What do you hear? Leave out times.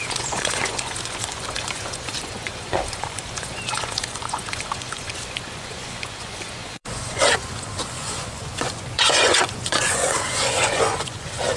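Cooking utensils knocking and scraping against metal pots.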